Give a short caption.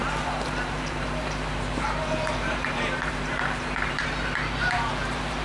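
Distant voices of cricketers calling on the field.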